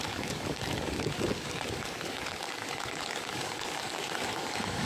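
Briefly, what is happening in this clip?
Steady rain falling, with many scattered drop ticks.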